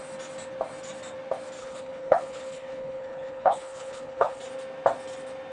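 Stylus drawing on an interactive whiteboard: a sharp tap every second or so as each arrow is started, with light scratchy stroking between, over a faint steady tone.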